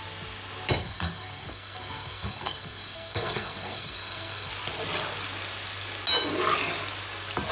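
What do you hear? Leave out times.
Flour-coated peanuts deep-frying in oil with a steady sizzle. A metal slotted spoon stirs them, knocking against the pan several times.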